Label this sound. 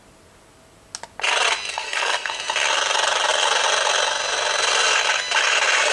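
RF detector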